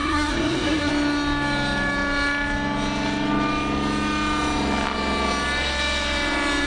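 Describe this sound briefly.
Radio-controlled scale Hughes 500 helicopter in flight, its engine and rotors running loud and continuous.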